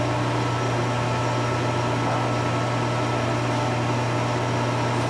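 Chin Hung lathe's drive motor running steadily, turning the V-belts and the pulley of the home-built air-operated clutch; an even, unchanging hum.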